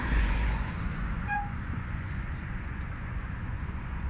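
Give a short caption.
Airplane flying over.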